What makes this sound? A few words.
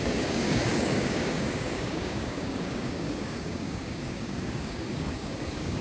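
ocean surf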